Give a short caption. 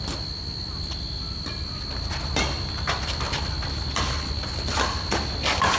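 Badminton rally.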